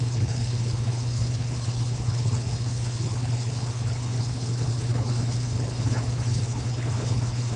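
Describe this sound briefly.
Steady low background hum, even and unchanging.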